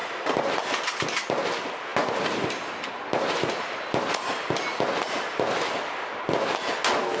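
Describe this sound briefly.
Rifle shots at an outdoor range.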